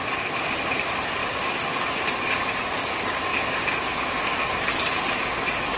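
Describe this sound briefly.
Steady rain falling on a corrugated roof: a dense, even hiss of drops hitting the sheeting, with no let-up.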